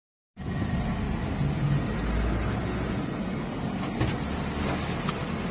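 Silence for the first half second, then a steady low rumble of a car heard from inside its cabin: engine and road noise.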